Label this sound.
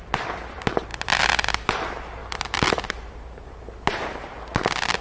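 fireworks cake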